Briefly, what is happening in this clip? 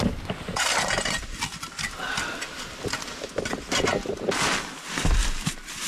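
A metal shovel scraping and knocking burning logs as a wood fire is broken down and banked, with crackling and clatter. Later comes the rustle of nylon bedding gear being handled.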